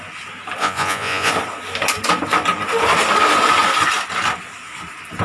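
Clear plastic packaging tray scraping and crinkling as it is slid out of a cardboard box, with a string of clicks and taps; the scraping is loudest a little past the middle.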